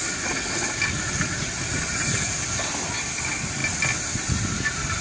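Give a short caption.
1877 Avonside L class steam locomotive hissing steam steadily.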